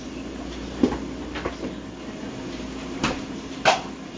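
A cat nosing at its plastic bowls on the floor: four short, light knocks and clicks spread over a few seconds, the loudest near the end.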